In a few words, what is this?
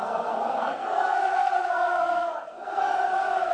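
crowd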